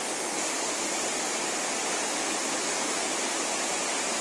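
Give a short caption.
River rapids rushing: a steady, unbroken noise of churning white water pouring over a drop.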